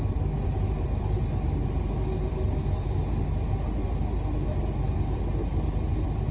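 Steady low rumble of a moving bus, heard from inside on its upper deck.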